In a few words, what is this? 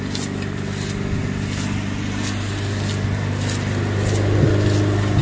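engine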